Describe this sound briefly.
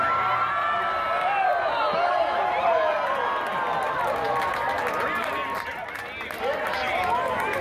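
Grandstand crowd cheering and chattering, many voices overlapping.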